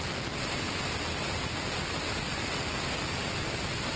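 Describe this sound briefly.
Steady, loud rush of airflow over a camera mounted outside on the wing of a Cessna 162 Skycatcher in flight, with no engine note standing out from it.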